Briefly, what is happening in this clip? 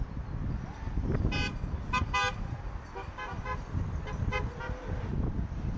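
Horns of passing cars tooting.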